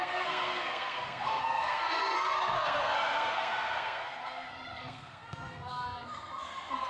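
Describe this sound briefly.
Indoor volleyball rally.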